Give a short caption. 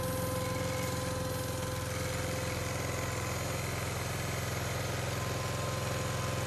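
Small petrol engine running steadily, driving the hydraulic power pack of a fiber optic cable blowing machine, with steady tones over a low rumble.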